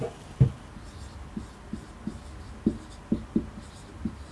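Marker pen writing on a whiteboard: a quiet run of short, irregular taps and strokes as a word is written out.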